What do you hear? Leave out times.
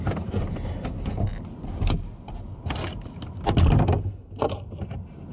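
Socket wrench and hand tools working a fastener under a pickup's dashboard.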